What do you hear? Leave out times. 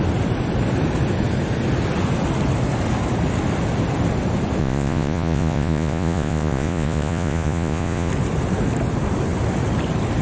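Fast, churning spillway water rushing steadily, a deep even rush of noise that does not change.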